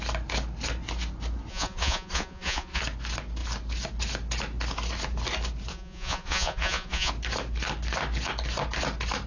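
A deck of tarot cards being shuffled by hand, overhand: a steady run of quick, soft card clicks and slides, several a second.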